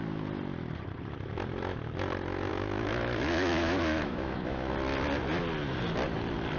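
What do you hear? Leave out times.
YCF pit bike's single-cylinder four-stroke engine revving hard and falling back over and over as it is ridden around a motocross track, picked up close on the rider's helmet. Knocks and rattles from the bike run alongside the engine.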